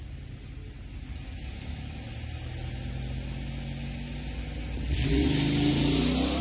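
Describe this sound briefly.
Two street cars launching off a drag-strip start line.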